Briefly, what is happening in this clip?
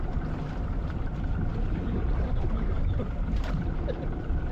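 Steady low rumble of a fishing boat at sea, with wind on the microphone.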